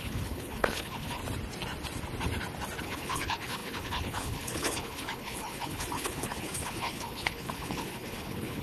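Pomeranian puppy panting softly, with scattered light clicks and taps, a sharper click right at the start.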